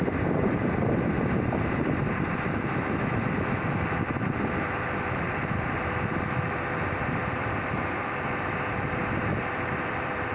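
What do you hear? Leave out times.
Hyundai 215L crawler excavator's diesel engine running steadily under hydraulic load, with slow swells in level, as the machine presses its bucket into the ground and tips its tracks forward off a trailer.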